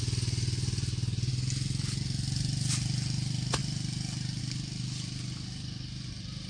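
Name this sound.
vehicle engine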